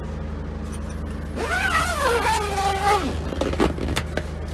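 A zip on a canvas pop-top's fly screen being worked by hand, a run of short rasping clicks over the last two seconds, over a steady low hum. About one and a half seconds in, a drawn-out pitched sound rises and then falls, lasting about a second and a half.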